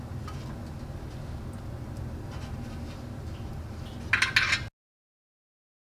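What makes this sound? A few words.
bolt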